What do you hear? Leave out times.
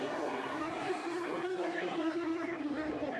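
A pack of dwarf cars, small motorcycle-engined dirt-track race cars, running in formation on the track.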